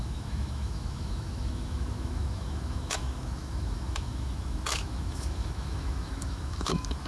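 Nikon D90 DSLR on a tripod firing a bracketed pair of exposures on its self-timer with exposure delay: four separate sharp clicks of the mirror and shutter, about two and a half, three and a half, four and a half and six and a half seconds in, over a steady low rumble.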